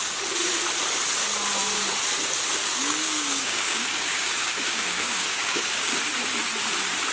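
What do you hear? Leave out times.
Small waterfall pouring onto rocks and a pool: a steady rushing hiss of falling water that does not let up.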